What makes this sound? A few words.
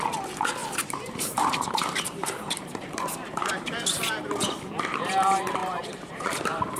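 pickleball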